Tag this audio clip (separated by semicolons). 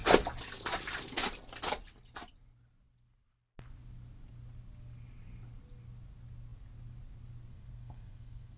spatter; squelch; wet; squish; splatter